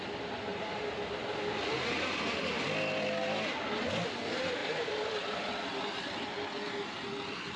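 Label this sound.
leaf blower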